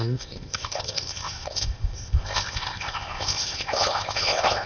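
Water trickling and dripping with small irregular splashes as a wet cast net is handled in shallow water, with a cluster of sharper splashes about three and a half seconds in.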